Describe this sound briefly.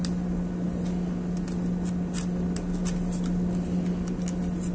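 Small scattered plastic clicks and finger rubbing from handling a Zhiyun Smooth Q3 phone gimbal's grip and pressing its zoom rocker buttons, over a steady low hum.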